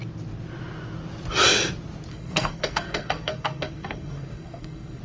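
Light clicking from fingers handling a thin glass sheet taken out of a laptop LCD panel: a quick run of about a dozen small clicks over a second and a half, after a short soft hiss.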